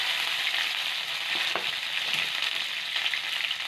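Curry leaves frying in hot coconut oil: a steady sizzling hiss with fine crackles.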